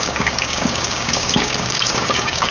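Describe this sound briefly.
Chicken wings deep-frying in a saucepan of hot oil, a fresh batch just dropped in: a steady bubbling sizzle full of crackling pops.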